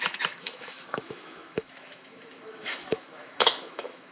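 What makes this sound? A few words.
cordless driver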